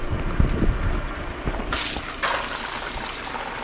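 Rainwater that had pooled on a caravan awning pouring off onto the ground as the awning is tipped. The rush of water starts suddenly about two seconds in, after a few low knocks from handling the awning.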